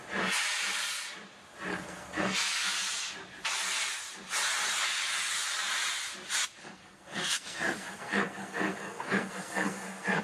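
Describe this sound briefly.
Midland Railway 3835 Class (4F) 0-6-0 steam locomotive working a goods train.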